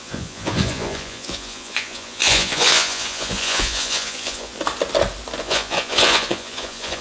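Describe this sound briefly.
Foil-wrapped Panini Prizm trading card packs being pulled out of cardboard hobby boxes and stacked on a table: irregular crinkling of the foil wrappers with scattered knocks and taps of packs and box.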